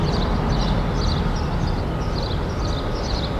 Berlin: Vermessungspunkt Friedelstraße / Maybachufer - Klangvermessung Kreuzkölln ::: 17.05.2011 ::: 18:03
Berlin, Germany